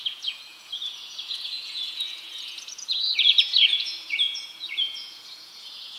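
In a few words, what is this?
bird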